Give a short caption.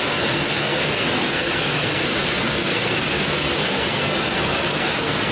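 Boeing 737 turbofan engines running at taxi power: a loud, steady jet roar with a faint high whine.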